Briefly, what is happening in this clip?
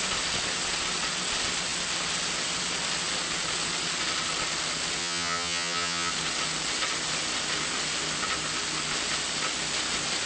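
Small engine driving a multifunction chopper-grinder, running steadily at speed while material is fed into the hopper and milled, with a constant hiss from the grinding chamber over the engine's hum.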